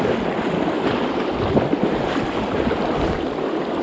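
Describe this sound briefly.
Fast, shallow river current rushing over rocks close to the microphone, a steady wash of moving water.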